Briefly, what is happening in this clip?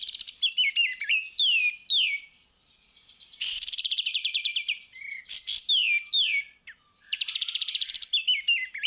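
Olive-winged bulbul singing.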